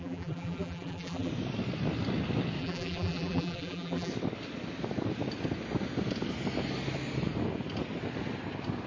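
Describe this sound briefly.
Wind rushing over the microphone of a camera riding in a moving vehicle, over the steady rumble of road and traffic noise.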